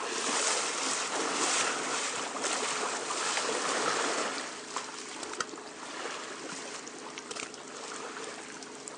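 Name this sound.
water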